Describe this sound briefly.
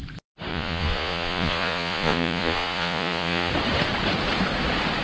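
Wind buffeting the microphone.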